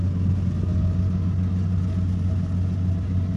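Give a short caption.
Rice combine harvester's engine running steadily under load while cutting the crop, a constant low hum.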